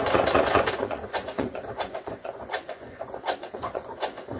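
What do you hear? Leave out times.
Computerized sewing machine top-stitching through layers of denim.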